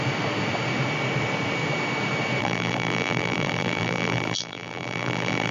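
Room tone: a steady hiss with a thin high whine through it, and one short click about four seconds in, after which the hiss briefly drops away and comes back.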